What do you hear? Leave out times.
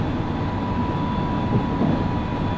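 Nagoya Municipal Subway 3050 series electric train running, a steady rumble of wheels on rail under a continuous high whine from its traction motor drive.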